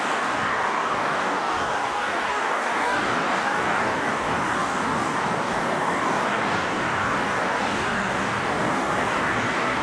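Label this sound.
traffic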